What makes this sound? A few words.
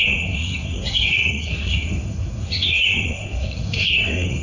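bird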